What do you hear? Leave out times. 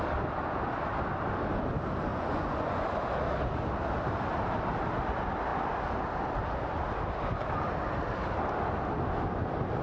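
Steady motorway traffic noise: lorries and cars passing at speed on a multi-lane motorway, their tyres and diesel engines blending into one continuous low rumble.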